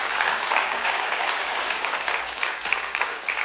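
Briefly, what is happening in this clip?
Congregation applauding.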